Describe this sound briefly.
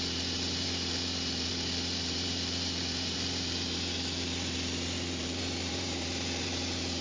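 The Mooney 201's single-engine piston powerplant and propeller drone steadily in flight, heard from inside the cabin.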